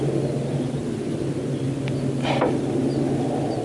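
A faint click and then a brief scrape as a broken piece of a burnt-through piston is worked loose from a cylinder bore of a stripped Renault Clio petrol engine. A steady low hum runs underneath.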